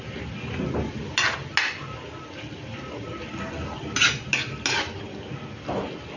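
A metal spatula stirring cubed pork in a metal wok, scraping and clinking against the pan about five times. The loudest clinks come in a cluster near the middle. A low frying sizzle runs underneath.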